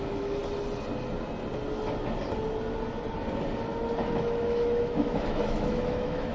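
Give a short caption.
JR Shikoku 7000 series electric railcar running along the line, heard from the driver's cab, its motor whine rising slowly in pitch as the train gathers speed. A few faint clicks from the wheels over rail joints.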